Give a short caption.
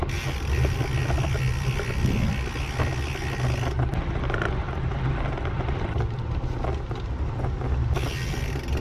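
Wind rushing over the microphone of a bike-mounted action camera while riding a road bike, with tyre and road noise and scattered clicks and knocks from bumps.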